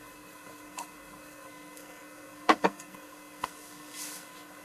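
Tableware clicking during a meal: two quick sharp clicks a little past halfway, with a few fainter single ticks, over a steady low hum.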